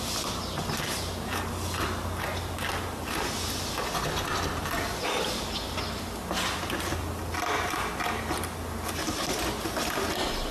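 Irregular light clicks, taps and scrapes of small hand work at the screw holes of an RV tail-light mount, a small drill bit worked by hand to ream rust out, over a steady low hum.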